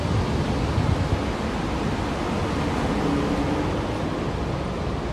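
Steady noise inside an Alstom Metropolis driverless metro carriage, an even rumble and hiss with no sharp events.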